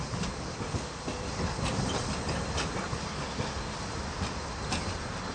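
Articulated low-floor Variotram tram running slowly past, a low rumble with its wheels clacking sharply and irregularly over rail joints and points.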